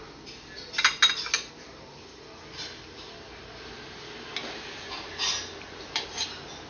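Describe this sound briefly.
A soup spoon clinking and knocking against a stainless steel bowl as marinated eggs are scooped out of the liquid. The clicks are scattered and sharp.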